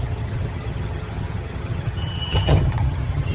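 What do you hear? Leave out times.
Metal parts of a Grand Pitstop paddock stand clinking and tapping as it is put together.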